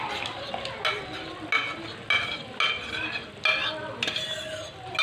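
An enamel bowl knocking and scraping against a karahi as yogurt is emptied into the gravy: about seven sharp, irregularly spaced knocks, each ringing briefly. Under them the masala gravy sizzles steadily in the pan.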